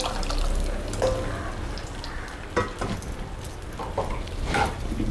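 Tamarind gravy poured from a steel bowl into a clay pot of fried onions and stirred with a steel ladle. Three sharp metal clinks from the ladle come about a second and a half apart.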